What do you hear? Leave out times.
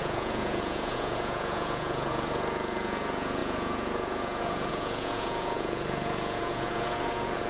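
An AH-64D Apache Longbow and an OH-1 helicopter running on the ground, their twin turboshaft engines whining and rotors turning at a steady beat.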